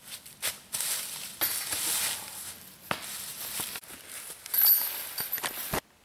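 Footsteps crunching and rustling through dry fallen leaves, with sharp crackles. The sound cuts off suddenly near the end.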